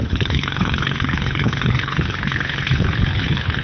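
Small single-cylinder four-stroke engine of a 119.1cc youth ATV running steadily as the quad drives across a field, with a few low thumps mixed in, the loudest about the start.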